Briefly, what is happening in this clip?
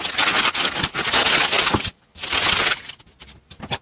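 Scissors snipping through sheets of baking paper, a series of short sharp cuts, with the paper rustling and crinkling as it is handled.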